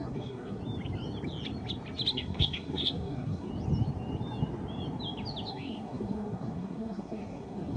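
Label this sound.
bird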